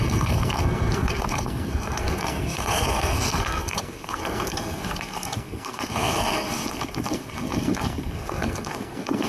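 A pig eating dry meal from a rubber feed pan: irregular chewing and munching with many small clicks.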